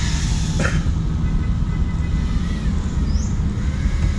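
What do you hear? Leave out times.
FPV racing quadcopter in flight: a faint motor whine that wavers up and down in pitch with the throttle, over a steady low rumble.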